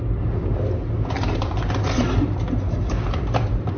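Light handling noise: soft, scattered clicks and taps of fingers and small plastic pieces on a plastic chocolate mould as marshmallows are pressed on, starting about a second in.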